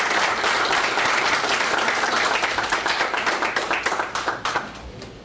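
A roomful of people applauding, the clapping thinning out and stopping about four and a half seconds in.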